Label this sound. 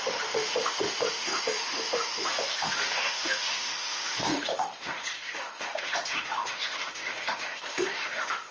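bathtub tap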